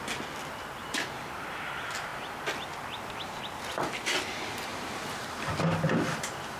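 Foley 387 saw filer running with a hand saw clamped in it: a steady low hum under clacks and metallic rasps from the filing and tooth-feed mechanism, coming roughly every second and a half, with the loudest cluster about five and a half seconds in.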